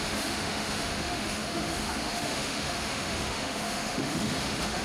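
Steady outdoor town-square background noise: a constant hum with faint distant traffic and a few small clicks.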